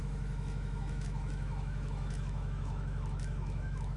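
Steady low rumble of a vehicle's engine and road noise, heard from inside the moving vehicle, with an emergency vehicle's siren yelping in quick repeated up-and-down sweeps, about two to three a second, more faintly behind it.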